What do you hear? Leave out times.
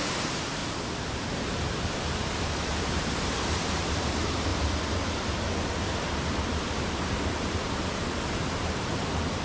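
Waterfall of the Borovniščica stream swollen with high water: a steady, loud rushing of falling water.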